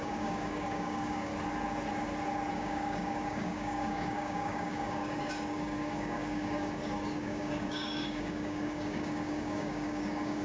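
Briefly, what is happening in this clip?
Steady mechanical hum of bakery machinery, an unchanging drone with a constant low tone, and a few faint clicks over it.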